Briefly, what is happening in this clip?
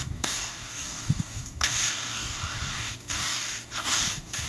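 Steel mason's trowel scraping and spreading cement mortar along the top of a hollow concrete block wall: repeated gritty scrapes with short breaks between strokes.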